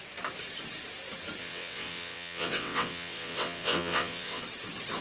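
Shredded vegetables sizzling in a hot metal wok while a long steel ladle stirs and tosses them. The ladle clanks and scrapes against the pan several times, most in the middle and quickening near the end.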